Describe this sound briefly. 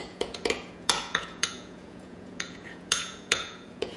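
A metal utensil clinking against a ceramic bowl while stirring a thick cheesecake filling.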